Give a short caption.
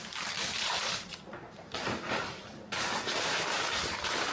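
Clear cellophane flower wrappers crinkling and rustling in irregular bursts as bouquets are handled and unwrapped.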